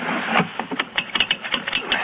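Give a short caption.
Sewer inspection camera being pushed down a 3-inch ABS sewer line.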